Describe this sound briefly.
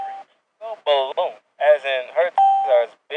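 Voices talking in quick bursts, with three short, flat, steady tones cutting in among them.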